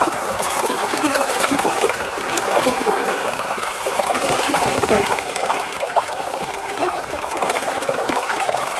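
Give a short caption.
River current lapping and splashing around a landing net held in the water and a wader's legs, while a rainbow trout rests in the net before swimming free. It is a steady, fine-grained water sound.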